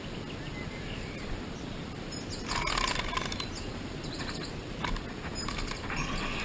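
Mostly near-silent air with two short bursts of fast ticking, about two and a half seconds in and again near the end: a spinning reel working during the fight with a hooked catfish, its drag giving line.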